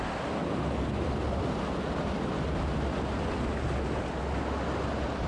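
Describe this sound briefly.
Sea waves surging and washing over shore rocks in a steady wash of surf, with wind buffeting the microphone as a low rumble.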